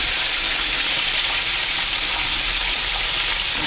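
Buttermilk-battered chicken deep-frying in oil in a cast-iron skillet: a steady, even sizzle.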